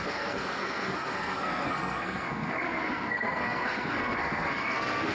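Onboard sound of an E-flite Twin Otter RC plane in flight: a steady rush of wind on the tail-mounted camera's microphone, with the whine of its twin electric motors and propellers, which dips in pitch and comes back up about halfway through.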